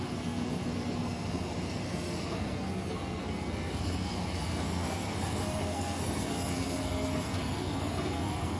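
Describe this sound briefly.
Diesel engines of hydraulic excavators and dump trucks running steadily under work.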